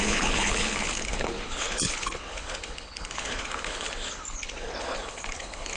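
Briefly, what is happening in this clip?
Mountain bike ridden over a dirt forest trail: tyres rolling on packed earth, with rattles and a few sharp knocks from the bike over bumps.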